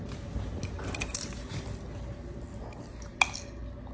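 A baby mouthing and handling a plastic teether toy with rattle pieces: faint wet chewing and small plastic clicks, with one sharper click about three and a half seconds in.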